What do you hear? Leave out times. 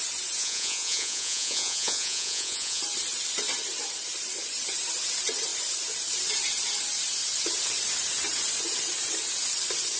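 Diced potatoes frying in mustard oil in a metal pot.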